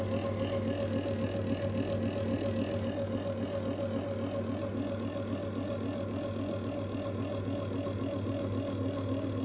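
Electric dough-kneading machine's motor running steadily with an even hum as it mixes flour for dough.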